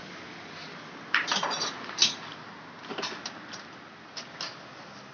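Scattered light metallic clinks and knocks over a steady hiss, the loudest about one and a half and just over two seconds in.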